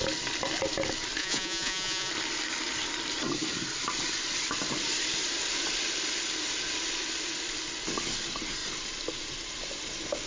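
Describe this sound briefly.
Food frying and sizzling in a black stone pot while a wooden spoon stirs, scraping and knocking against the pot's sides.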